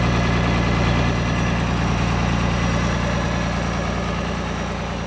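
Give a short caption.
IHC 1206 tractor's turbocharged six-cylinder diesel idling steadily.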